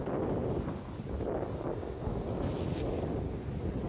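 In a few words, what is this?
wind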